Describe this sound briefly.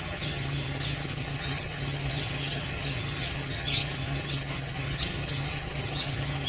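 Steady high-pitched chorus of insects, with short chirps scattered through it.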